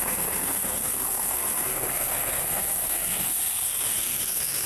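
Blue wheeled tractor's diesel engine running steadily at low speed close by.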